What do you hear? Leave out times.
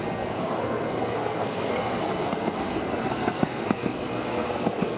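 Seibu new 2000 series eight-car electric train pulling into a station: steady wheel rumble with clattering knocks over rail joints and points, and a whine that falls steadily in pitch as the train slows.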